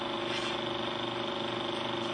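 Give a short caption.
Steady mechanical hum of an old film projector, with a few faint crackles at uneven intervals.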